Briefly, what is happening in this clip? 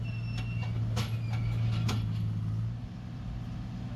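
Amphibious excavator's diesel engine running hard under load as its pontoon tracks are driven forward and back to work the wedged machine free, with scattered metallic clanks and a few brief squeals from the track chains.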